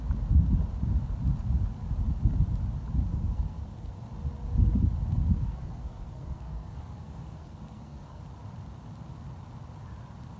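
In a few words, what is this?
climber grunting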